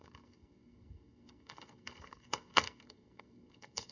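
Plastic Blu-ray case being handled and opened: a few scattered sharp clicks and taps, the loudest about three quarters of the way through.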